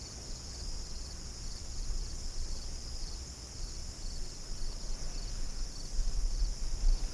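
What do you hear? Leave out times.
A steady high-pitched chorus of crickets and other insects, pulsing finely and evenly.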